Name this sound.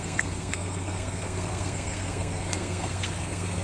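ambient noise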